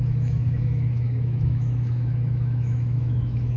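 A machine running with a steady low hum that holds unchanged throughout.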